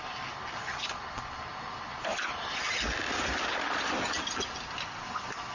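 Crashed car being backed off a bollard and wheel stop: a rush of engine and scraping noise with two heavy low thumps about two and a half seconds in, among scattered small clicks.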